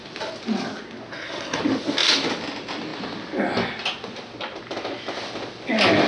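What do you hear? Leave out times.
Knocks, clatter and scraping as a National SW-54 shortwave receiver with a metal cabinet is pulled out from behind a desk and handled.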